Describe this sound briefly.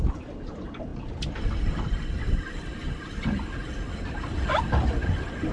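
Wind buffeting the microphone and sea chop against a small fishing boat's hull, an uneven low rumble.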